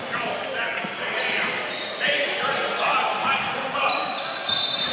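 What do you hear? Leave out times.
Basketball game in an echoing gym: a ball bouncing on the hardwood court, short high sneaker squeaks, and continuous indistinct chatter and calls from players and spectators.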